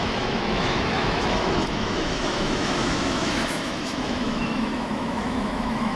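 Paris Métro MP73 rubber-tyred train running, a loud steady rumble with a motor tone that falls slowly in pitch.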